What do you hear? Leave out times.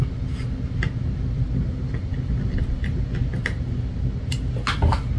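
Scattered light clicks and ticks of a small screwdriver driving tiny screws through a Raspberry Pi 4B circuit board into its plastic case.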